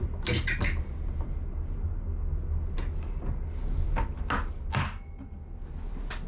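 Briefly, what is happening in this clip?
Hinged wooden fold-out table in an ICE 1 first-class compartment being unfolded and handled.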